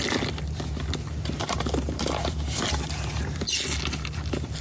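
Small plastic toy dolls being handled and dipped in a bowl of water: scattered light clicks, taps and rustles, two of them louder, at the start and a little before four seconds in, over a low steady hum.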